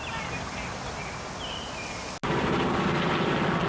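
Helicopter flying overhead, its rotor beating in a fast, even pulse that starts abruptly about two and a half seconds in and grows slightly louder. Before it there is only faint outdoor ambience.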